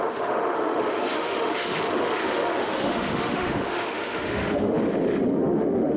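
Grumman F8F Bearcat's 18-cylinder Pratt & Whitney R-2800 radial engine, loud in a close flyby, its pitch falling slightly as it passes. Its higher sound thins out near the end as the fighter pulls away.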